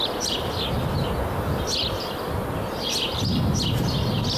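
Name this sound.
crossing bell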